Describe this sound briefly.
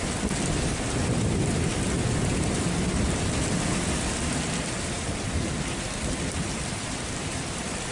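Rain and rolling thunder as a steady storm.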